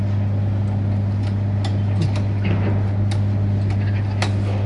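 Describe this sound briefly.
Scattered small clicks and snips of a cable-TV wire being handled and cut with hand pliers, over a steady low hum.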